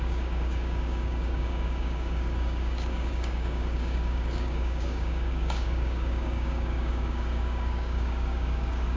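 An engine idling, a loud steady low drone, with a few faint clicks between about two and a half and five and a half seconds in.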